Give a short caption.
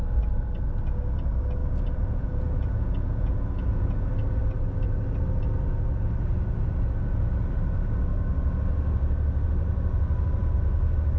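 Volvo semi truck driving, with a steady engine and road rumble throughout.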